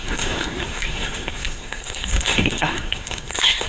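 Crab shell cracking and crackling as soy-marinated crab is pulled apart by hand: a run of irregular sharp snaps, the loudest about two and a half and three and a half seconds in.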